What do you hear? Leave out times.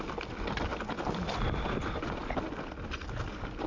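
Mountain bike rolling down a loose rocky trail: a steady clatter of many small irregular knocks as the tyres go over stones and the bike rattles, over a constant low rumble.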